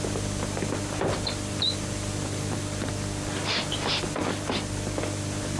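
Irregular thuds and slaps of low kicks (pananjakman), hand strikes and footwork on the mat during sparring, with a few short high squeaks, over a steady low hum. The hits cluster about a second in, around four seconds in and again near the end.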